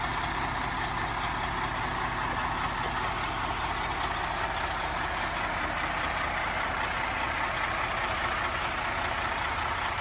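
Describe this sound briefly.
Diesel engine of a Freightliner 122SD quint-axle dump truck idling steadily.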